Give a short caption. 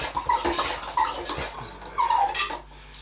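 Hand-pump pressure sprayer being pumped up.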